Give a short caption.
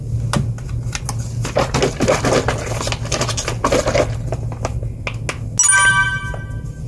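Plastic diet-shake pouch crinkling and rustling as it is handled and opened, over a steady low room hum.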